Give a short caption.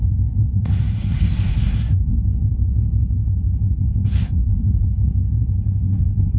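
Cammed Hemi V8 of a Ram 1500 pickup idling with a steady, lumpy rhythm, heard from inside the cab, with a few short bursts of hiss.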